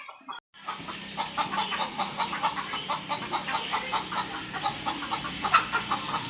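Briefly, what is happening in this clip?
Chickens clucking continuously.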